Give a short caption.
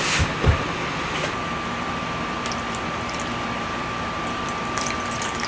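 Kitchen handling sounds.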